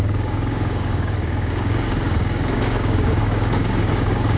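Bajaj Pulsar 220F's single-cylinder engine running steadily at low speed as the motorcycle climbs a rough stone track.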